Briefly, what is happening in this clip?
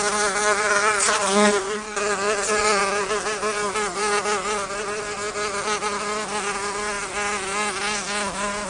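Houseflies buzzing.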